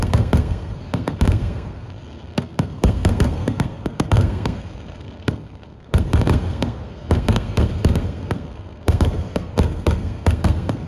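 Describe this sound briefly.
Kerala temple-festival fireworks (vedikettu): aerial shells and crackers bursting in rapid barrages of sharp bangs, in waves with short lulls between them.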